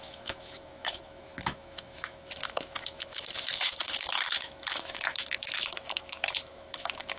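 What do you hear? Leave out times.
Trading-card pack wrapper being crinkled and torn open by hand, with dense, irregular crackling and sharp ticks.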